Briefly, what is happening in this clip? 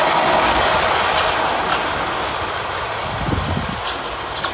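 Class 73 electro-diesel locomotive passing by on the rails.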